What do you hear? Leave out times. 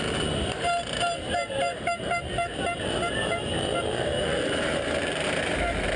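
Street parade traffic of cars and motorcycles: engines running.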